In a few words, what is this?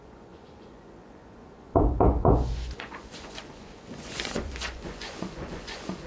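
door knock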